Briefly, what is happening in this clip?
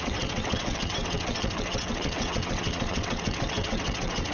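1917 Townsend 10-20 tractor's engine running steadily, with an even, regular beat of firing pulses.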